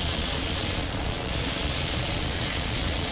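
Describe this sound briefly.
Thin-sliced beef brisket (chadol-baegi) sizzling in a frying pan over high heat, a steady hiss with a few faint ticks. A steady low hum runs underneath.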